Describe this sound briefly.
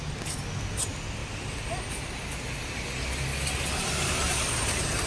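Road traffic.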